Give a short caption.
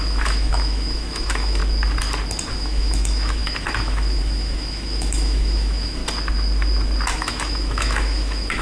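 Computer keyboard keys and mouse buttons clicking at an irregular pace as shortcuts are pressed, over a faint steady high-pitched whine and low hum.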